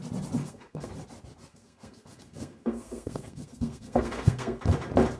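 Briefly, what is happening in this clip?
A hard eraser rubbing over dry pastel on paper in short, irregular scraping strokes, lifting pigment off the drawing.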